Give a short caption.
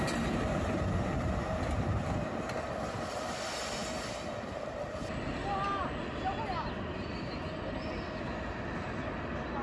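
Railway locomotive rolling slowly through station trackwork, with a steady rumble.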